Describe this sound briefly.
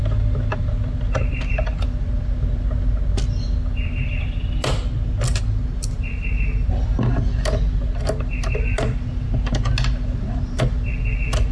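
Screwdriver backing small screws out of a plastic instrument-cluster housing: irregular light clicks and taps.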